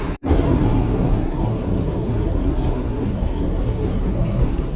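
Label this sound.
aircraft noise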